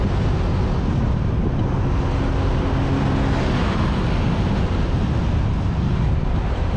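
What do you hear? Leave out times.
Motorbike engine running on the move with wind rushing over the microphone.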